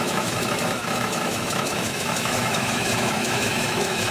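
Pickup truck engine idling roughly on homemade wood gas fed through a propane carburetor: it runs, but not well.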